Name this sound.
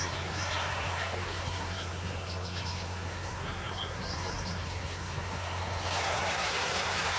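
waves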